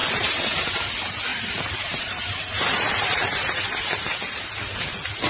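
Marinated chicken drumsticks sizzling on a hot, dry dosa tawa with no oil. The hiss swells as pieces are laid on, at the start and again about two and a half seconds in.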